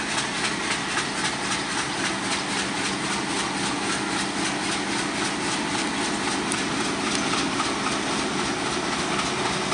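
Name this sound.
diesel train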